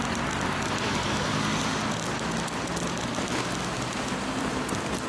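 Steady outdoor din of a crowd and passing road traffic, with scattered crackles and faint distant voices.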